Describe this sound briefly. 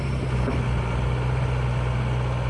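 Hitachi ZX180LC-5N excavator's four-cylinder diesel engine running steadily while the arm and bucket are worked and the upper structure swings.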